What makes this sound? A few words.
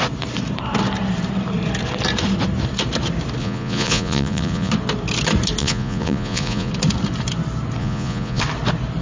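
socket wrench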